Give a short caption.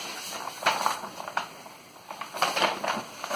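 Paper pages rustling as they are handled and turned, in several short, irregular rustles.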